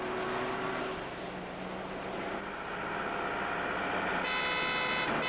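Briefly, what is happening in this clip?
Large motorcycle engines revving hard, their pitch sweeping up and down again and again as they speed past, mixed with car engines.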